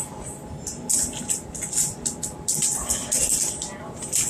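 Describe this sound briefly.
Close-up eating sounds: fried fish fillets torn apart by hand and chewed, an irregular run of short crackles and wet mouth clicks.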